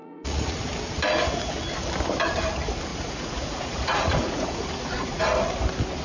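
Hot dogs and hamburger patties sizzling on a gas grill, with a metal spatula scraping and clinking on the grates four times as the hot dogs are rolled.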